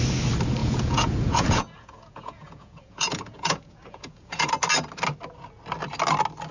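A hand screwdriver driving screws into the air conditioner's sheet-metal electrical cover: scattered small clicks and scrapes of the screw and driver on metal. Before that, a low steady background hum cuts off abruptly about one and a half seconds in.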